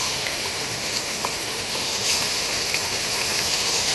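Chicken wings deep-frying in hot oil in a wok: a steady, faint sizzle with small scattered crackles, growing a little louder.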